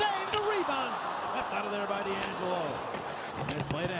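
Ice hockey game sound: arena crowd voices with repeated sharp clicks and knocks of sticks and puck on the ice.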